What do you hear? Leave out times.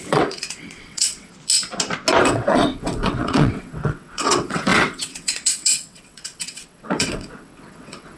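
Metal hand tools and pipe fittings clinking and knocking irregularly as they are handled at a radiator valve and set down in a plastic tray.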